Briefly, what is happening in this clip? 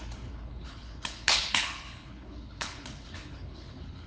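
Sharp open-hand slaps and taps on bare skin, irregular, about a dozen.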